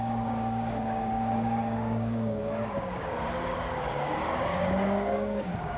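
A drift car's engine held at steady high revs, then dipping and wavering in pitch through the middle as tyres squeal, before settling back to a steady note.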